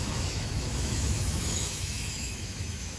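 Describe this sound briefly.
Double-stack intermodal freight train's container cars rolling past: a steady, loud rumble of steel wheels on rail, with thin high wheel squeals coming and going.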